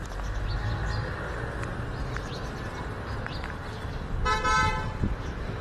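A vehicle horn sounds once, a short steady honk about four and a half seconds in, over faint low street noise.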